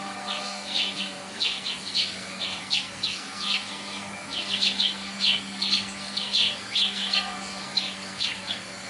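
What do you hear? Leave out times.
Brown hens foraging with a few soft, low clucks.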